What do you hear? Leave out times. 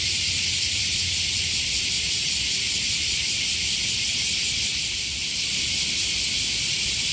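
Dense chorus of summer cicadas: a steady, high-pitched shrilling with a fine rapid pulsing.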